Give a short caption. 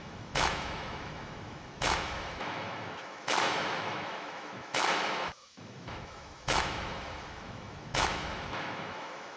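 A soloed drum-machine clap sample playing back in a mix session.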